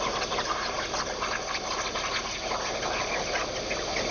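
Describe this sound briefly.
CNC plasma cutting torch cutting steel plate.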